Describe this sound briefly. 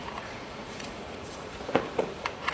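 Ratchet with a 10 mm socket clicking in short runs as the ignition coil bolts are unscrewed, with several sharp metallic clicks and knocks of the tool against the engine's coil area.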